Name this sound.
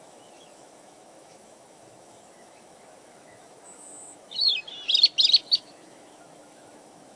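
bird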